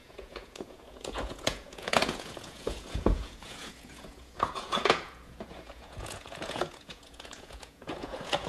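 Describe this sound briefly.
Foil wrappers of Panini Prizm baseball card packs crinkling in irregular bursts as the packs are handled and torn open.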